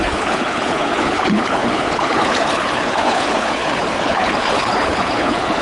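Shallow river riffle running over rocks, a steady rush of water, with a few short splashes as someone wades through it.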